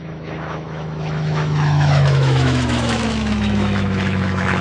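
Propeller airplane with piston engines flying past: the engine drone grows louder over about two seconds, then drops in pitch as it passes and carries on steady.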